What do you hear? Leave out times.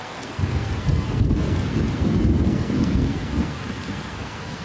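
Steady rain falling.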